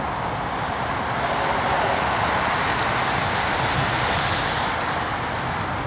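Outdoor rushing noise of wind on the microphone and the hiss of road-bike tyres as a group of racing cyclists passes close by. The noise swells and then cuts off suddenly about five seconds in.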